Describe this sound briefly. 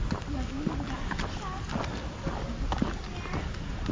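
Steady footsteps of people walking with a dog on a paved road and gravel, with faint talking underneath.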